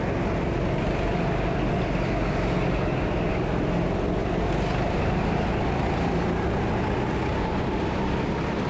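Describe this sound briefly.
Onboard sound of a 6.5 hp single-cylinder kart engine running hard under racing load.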